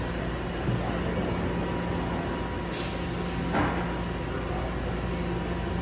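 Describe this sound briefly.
Mazak Nexus VNC410B vertical machining center running a milling cut under flood coolant.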